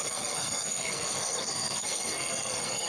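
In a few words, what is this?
insects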